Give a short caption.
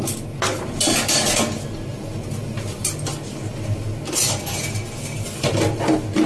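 Steel kitchen utensils clattering and clinking: pots, plates and spoons knocked and set down at irregular moments.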